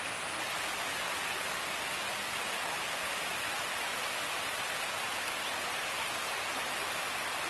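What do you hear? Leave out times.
Steady rushing of water, an even hiss without breaks or changes.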